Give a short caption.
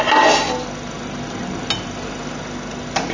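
A few sharp metallic clinks of kitchen utensils against a pan and plate, each with a short ring.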